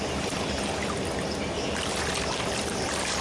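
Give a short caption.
Water rushing and splashing in the bow wave of a large container ship passing close by, over a low steady rumble.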